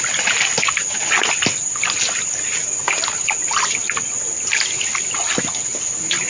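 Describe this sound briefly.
A machete chopping and scraping at roots and mud around a small waterlogged hole, giving scattered sharp knocks, with water sloshing as a hand works in the puddle. A steady high insect drone runs underneath.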